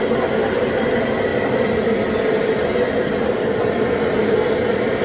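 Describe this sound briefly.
Steady din of a busy street-food stall and the street around it, even throughout, with no single sound standing out.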